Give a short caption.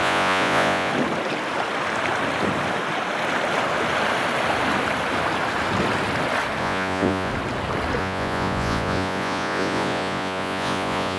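Small sea waves washing steadily against a broken concrete seawall and stone rubble at the water's edge, with wind buffeting the microphone.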